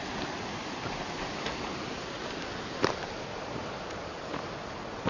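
A few footsteps crunching on a gravel track, with sharp taps about a third of the way in and near the end, over a steady outdoor hiss.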